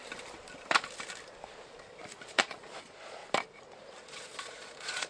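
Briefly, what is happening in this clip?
Split firewood logs knocking together as they are handled and pulled from a mesh sack.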